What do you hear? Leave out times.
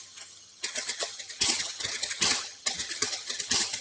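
Typing on a computer keyboard.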